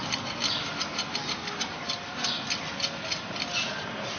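Steel wire spokes clicking and ticking against each other and the hub as they are threaded into a motorcycle wheel hub during wheel lacing: many light, irregular metallic clicks over a steady background hum.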